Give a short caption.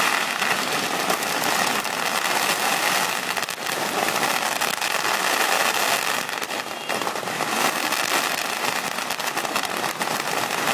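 Long strings of firecrackers going off in a dense, unbroken crackle that hardly lets up.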